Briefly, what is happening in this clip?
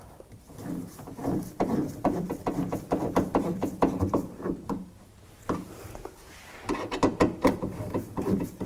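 Phillips screwdriver snugging down the screws that hold a plastic hood bug shield to the hood, heard as runs of small clicks and rubbing.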